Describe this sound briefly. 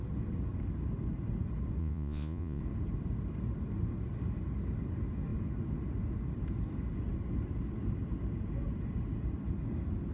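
Cabin noise of a Boeing 737-800 on approach, heard from a window seat over the wing: a steady low rumble of CFM56-7B engines and airflow with a faint steady whine. A handful of faint clicks are scattered through it.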